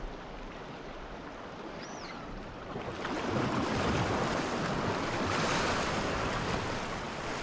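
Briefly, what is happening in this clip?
Waves washing and breaking against a rocky shoreline, with wind buffeting the microphone.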